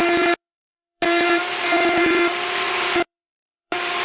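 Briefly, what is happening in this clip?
Plunge router running with a steady whine while its bit cuts threads into a large wooden dowel being turned through a screw-making jig, with short crackles as the bit bites the wood.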